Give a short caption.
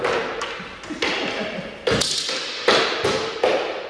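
Wooden singlesticks clacking in a sparring exchange: about seven sharp strikes, irregularly spaced, each ringing briefly in an echoing hall.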